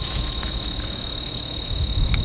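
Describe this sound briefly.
Steady high-pitched chorus of crickets singing.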